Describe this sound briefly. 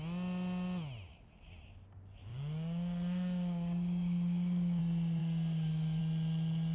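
Small 12-volt brushed DC motor, rewound with new copper wire for more speed, spinning free with a loud, fast whine.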